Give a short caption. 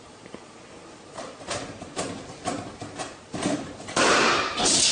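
A cat's paws striking an inflated rubber balloon: a string of soft thumps.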